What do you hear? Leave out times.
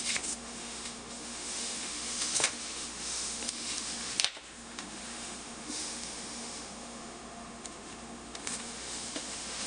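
Hands handling alligator-clip leads and wires on a paper-covered board: rustling and rubbing, with scattered sharp clicks as clips are opened and attached, over a steady faint hum.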